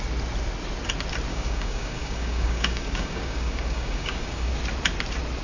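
Short computer mouse and keyboard clicks in small clusters every second or two, over a steady low hum.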